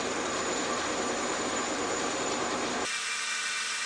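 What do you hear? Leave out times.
Metal lathe running at speed while a brazed carbide tool takes a finishing cut along a cast aluminium part.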